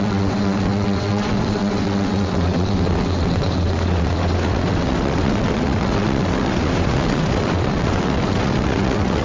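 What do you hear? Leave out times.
Quadcopter drone's electric motors and propellers running close to the onboard microphone as it lifts off and climbs: a loud hum whose pitch wanders with the throttle.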